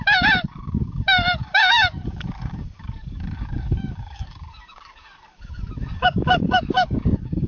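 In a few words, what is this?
sandhill crane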